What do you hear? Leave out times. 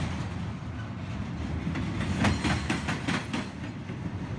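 Double-stack intermodal container train rolling past: a steady low rumble of wheels on rail.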